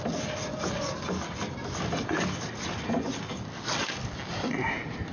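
Light rubbing and clicking as a plastic hydraulic brake line hose is handled and fed up along a fiberglass landing-gear leg, with one sharp knock about four seconds in.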